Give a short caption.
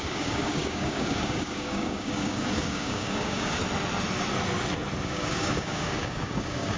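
AgustaWestland AW139 twin-turbine helicopter taking off and climbing away: steady, loud rotor and turbine noise with a thin high whine running over it.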